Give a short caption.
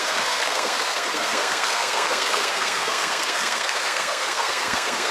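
Creek water running steadily, an even rushing hiss without a break.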